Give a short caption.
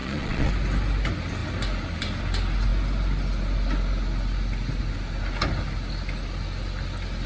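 Heavy twelve-wheel goods truck's diesel engine running as the truck drives off and manoeuvres, with a strong low rumble.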